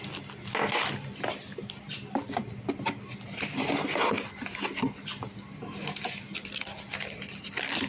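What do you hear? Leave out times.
Hands handling a cardboard box and crinkling clear plastic wrapping, with scattered clicks, taps and rustles.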